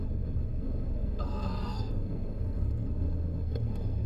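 Steady low road and engine rumble inside a moving car. A brief high-pitched tone sounds about one and a half seconds in.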